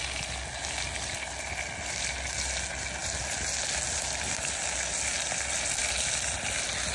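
Slippery jack mushrooms frying in garlic butter in a hot pan, a steady sizzle throughout.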